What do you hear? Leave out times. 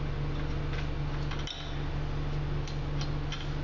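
Hand tools and steel parts clinking and tapping at a truck's front wheel hub.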